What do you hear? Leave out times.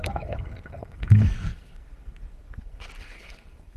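River water churning and gurgling around a camera as it dips below the surface.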